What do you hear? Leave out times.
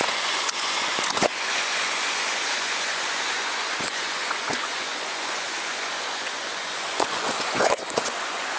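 Shallow stream water flowing over rocks with a steady rushing, broken by scattered short clicks and knocks.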